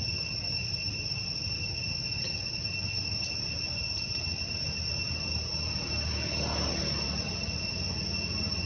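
Insects, likely cicadas, keep up a steady high-pitched drone, over a louder low steady rumble.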